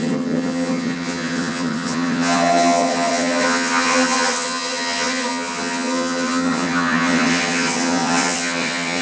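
Several moped motocross bikes' small two-stroke engines revving, the engine notes climbing and dropping in pitch as the riders work the throttle, with the wavering rises and falls strongest in the second half.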